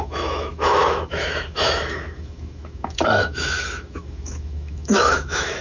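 A man breathing hard from exertion after a set of shoulder lateral raises. Quick breaths come about two a second, then give way in the second half to a few sharper, louder gasps.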